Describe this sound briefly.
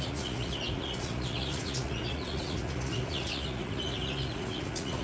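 A brooder of young chicks peeping continuously, many short high peeps overlapping, over a steady low hum.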